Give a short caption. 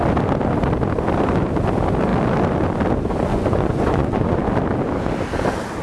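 Wind rushing and buffeting over the microphone of a camera on a moving electric scooter.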